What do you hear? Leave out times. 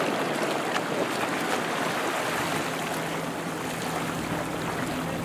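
Harbor water washing against the rocks at the foot of a seawall, a steady wash of noise, over a steady low hum.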